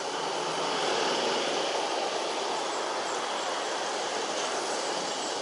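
Steady background noise of distant traffic, an even rumble without clear breaks or single events.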